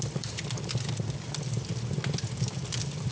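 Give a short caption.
Wood fire crackling in a fireplace: irregular sharp pops and snaps over a low, steady hum.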